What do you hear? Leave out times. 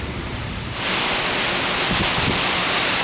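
Strong, gusty storm wind rushing steadily and buffeting the microphone in low thumps.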